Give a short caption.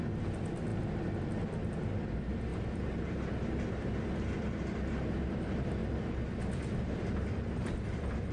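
Scania K280UB bus's 9.3-litre five-cylinder diesel running under way, heard from inside the cabin with steady road rumble and light rattles.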